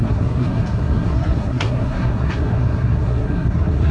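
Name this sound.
bus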